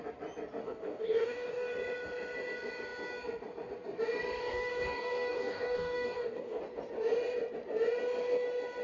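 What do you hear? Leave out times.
Large-scale model steam locomotive sound systems: a steam whistle sounds a long, long, short, long grade-crossing signal.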